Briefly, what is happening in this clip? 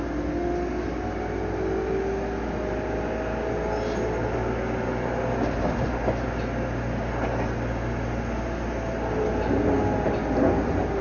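Seibu 10000-series electric train pulling away from a stop, heard from inside the car: a steady low hum under a motor and gear whine whose pitch rises slowly as the train gathers speed.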